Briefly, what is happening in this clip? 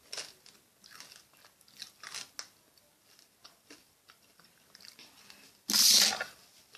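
Mouth sounds of chewing a Toxic Waste sour hard candy: scattered short crunches and wet smacks.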